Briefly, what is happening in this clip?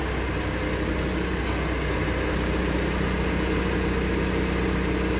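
Telehandler's diesel engine running steadily at idle while it holds and positions a suspended concrete catch basin.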